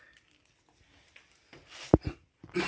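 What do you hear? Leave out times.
Rustling and crinkling handling noise as things are moved about.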